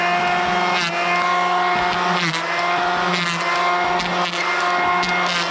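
Ryobi cordless electric hand planer running at a steady whine, with short bursts of louder cutting noise as its blades shave a high spot off a chainsaw-milled board.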